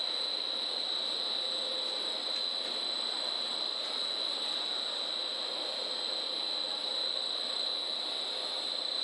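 CYS-100 food extruder line running during dog-chew production: a loud, steady machinery noise with a high, steady whine on top and a fainter lower hum.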